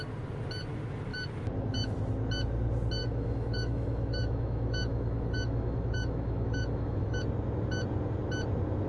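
Heavy truck's diesel engine raised from idle to a steady fast idle of about 1200 RPM about one and a half seconds in, to drive the air compressor. Over it the low-air-pressure warning alarm beeps about twice a second, because the brake air is still below 60 PSI.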